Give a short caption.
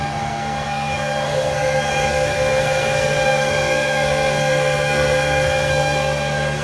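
Antminer Z9 Mini's cooling fans running at high speed with the miner under full hashing load: a loud, steady rushing noise with several steady whining tones.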